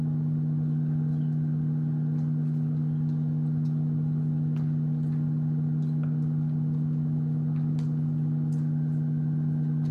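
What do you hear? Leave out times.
Steady low hum of two unchanging tones.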